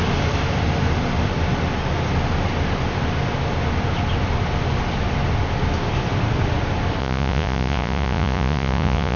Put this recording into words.
Quiet little town, In the vicinity of the level crossing, Birdsong sound, Traffic Sound, Train traveling through, Very hot weather, Zoom H2n MS+XY